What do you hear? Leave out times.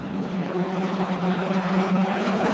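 Small hatchback's engine revving up and down as the car slides around the barriers.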